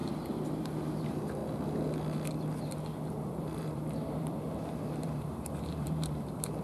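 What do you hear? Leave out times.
An engine idling steadily.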